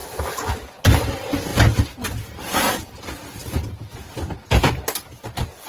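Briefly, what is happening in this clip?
Footsteps crunching in snow and camping gear being carried and set down, with a string of short knocks and rustles.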